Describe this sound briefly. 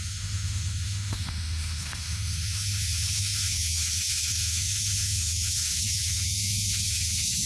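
KATO EF57 N-gauge model locomotive and its coaches running on the track, a soft steady hiss of wheels and motor.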